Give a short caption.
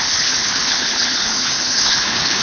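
CNC plasma cutter torch cutting steel plate, a steady hiss of the plasma arc and air jet.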